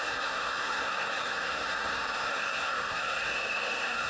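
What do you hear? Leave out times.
Makita MUC101D 18V cordless handheld chainsaw cutting slowly and without a stop through a small log: a steady, high motor whine under the rasp of the chain in the wood, the saw never bogging down.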